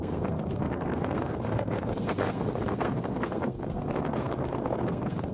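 Wind blowing hard across the microphone, a loud, steady rumbling noise with gusty flares.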